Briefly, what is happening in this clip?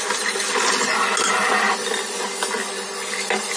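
Dishes, pots and utensils clinking and knocking as they are washed at a kitchen sink.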